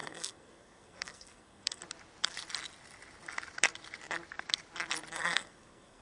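Climbing noises against tree bark: irregular short clicks, knocks and scrapes of hands, sleeves and gear on the trunk, with brief rustles.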